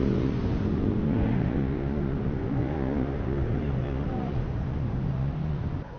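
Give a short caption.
Busy road traffic, with a vehicle engine running close by as a loud, steady hum that drifts slightly in pitch.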